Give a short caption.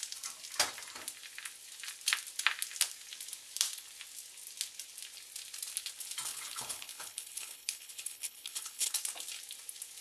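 Egg frying in oil in a small cast-iron skillet.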